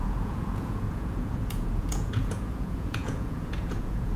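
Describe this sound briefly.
Computer keyboard keys being pressed one at a time, about eight separate clicks at irregular intervals over a low steady hum.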